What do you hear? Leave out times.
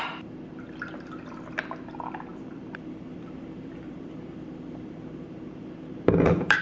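Ice cubes clinking into a glass jar and liquid pouring over them as iced coffee is made, amid scattered knocks and clinks of glassware and kitchen things, over a faint steady hum.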